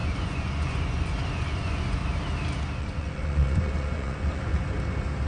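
Fire engines running at a building fire, a steady low rumble. A short falling chirp repeats about twice a second until about two and a half seconds in, and there is a thump about three and a half seconds in.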